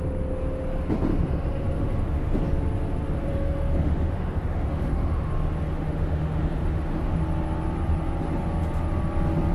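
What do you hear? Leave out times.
JR 107 series resistance-controlled electric train running, heard from inside the car: a steady rumble with the traction motors' whine rising slowly in pitch as the train gathers speed.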